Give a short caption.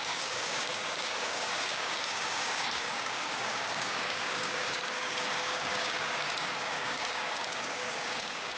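HO scale model trains running on the layout.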